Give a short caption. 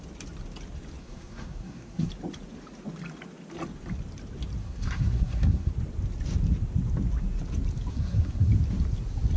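Wind buffeting the microphone and water slapping against the hull of a small drifting boat, with a few faint clicks and knocks.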